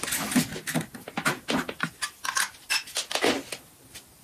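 Hands handling parts at a 3D printer: a run of light, irregular clicks and rustles, the loudest about three and a half seconds in, stopping shortly after.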